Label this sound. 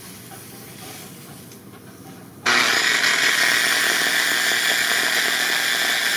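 sanding disc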